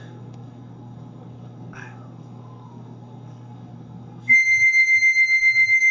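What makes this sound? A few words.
harmonica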